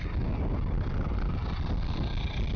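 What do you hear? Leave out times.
Radio-controlled Tamiya Toyota Tundra High-Lift crawler, its Tekin 35-turn brushed motor and drivetrain running as it drives over rock.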